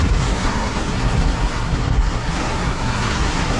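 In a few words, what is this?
rain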